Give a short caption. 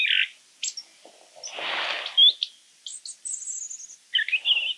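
European robin singing: a long run of short, high, warbling and trilling phrases, each different, separated by brief pauses.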